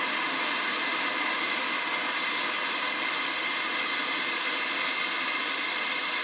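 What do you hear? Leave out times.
Gas blowtorch flame running with a steady hiss as it heats a titanium bolt to red heat.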